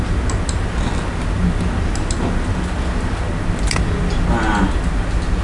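Computer mouse clicking: a few faint clicks, then one sharper, louder click about four seconds in, over a low steady hum.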